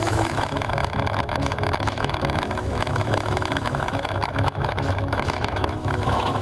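Giant Trance 27.5 full-suspension mountain bike riding fast down a rough dirt trail. The tyres roll over the ground, and rapid knocks and rattles come from the bike over the bumps.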